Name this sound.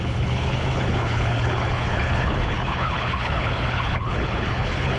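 car exhaust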